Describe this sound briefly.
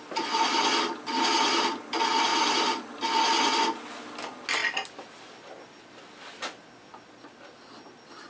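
Hand thread chaser cutting internal threads into a wooden box spinning on the lathe.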